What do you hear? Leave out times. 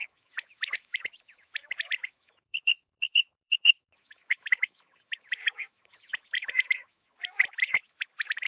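Common quail calling.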